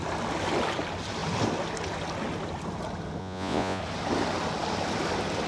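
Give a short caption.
Small waves breaking and washing over a muddy riverbank, a steady rush of water.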